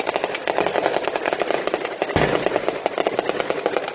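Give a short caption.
Sanseverese-style ground firework battery: a long chain of firecrackers laid along the ground going off in rapid, continuous crackling, like machine-gun fire.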